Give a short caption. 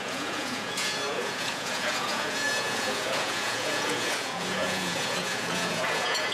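Metal fork clinking and scraping against a ceramic plate, a few sharp clinks, over steady restaurant background chatter.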